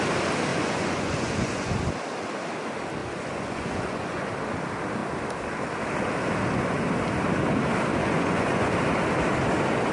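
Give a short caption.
Ocean surf breaking and washing up the beach, a steady rushing noise that swells and eases with the waves.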